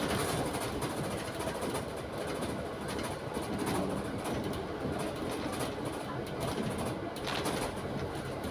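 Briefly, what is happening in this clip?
Steady running noise inside the upper deck of a double-decker bus driving on a wet road: engine, tyre noise and body rattle, with a few short knocks.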